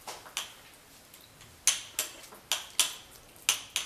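Metal spoon tapping and clinking against a small drinking glass as a layer of carrot halwa is pressed down inside it: a string of sharp, irregularly spaced taps, about eight in all.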